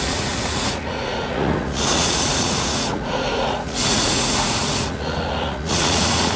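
Slow, even breathing close to the microphone: a soft hiss about every two seconds, over a faint steady low hum.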